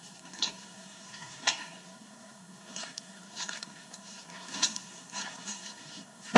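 Scattered light metal clanks and knocks as the slotted steel angle arm of a homemade tire bead breaker is moved. Near the end comes a heavy thud as a tire on a steel wheel is set down flat against the frame.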